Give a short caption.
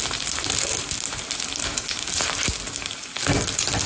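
Oil and food sizzling and frying in a hot cast iron pan, with scattered sharp pops and crackles.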